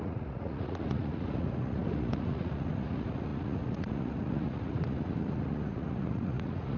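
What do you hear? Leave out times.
Steady wind rush on the microphone of a Kawasaki KLR 650 riding along a gravel road, over the bike's engine and its tyres rolling on the gravel.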